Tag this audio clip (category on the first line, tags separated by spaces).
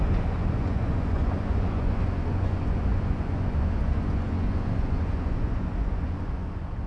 Sound effects > Vehicles
ambience atmosphere city field-recording France passing public-transportation rail railway Sevres soundscape suburban town traffic train tram tramway urban wheels